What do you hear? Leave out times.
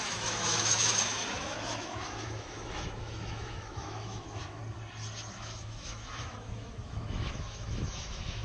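Elite Aerosports Havoc radio-controlled aerobatic airplane's engine and propeller droning in flight.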